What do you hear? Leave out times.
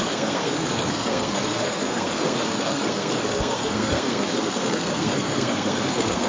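Rain falling, a steady, even wash of noise.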